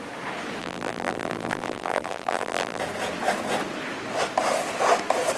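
Paintbrush scrubbing acrylic paint onto canvas in quick short strokes, which come faster and louder in the last second or so.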